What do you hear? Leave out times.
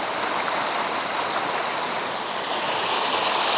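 Small rocky mountain creek rushing and splashing over stones in a steady rush, with scattered sharp clicks.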